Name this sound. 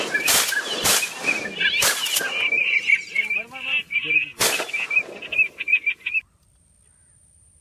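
shotgun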